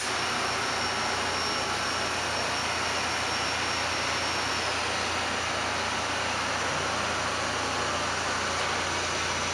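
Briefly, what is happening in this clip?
Haas TM-1 CNC vertical mill running under power, a steady mechanical whir and hum. High whines shift pitch several times, and a lower tone comes and goes, as the machine changes speed.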